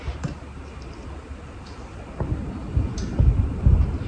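A few faint, scattered clicks from a laptop being tapped under the fingers, over quiet room tone, with a low rumble growing in the second half.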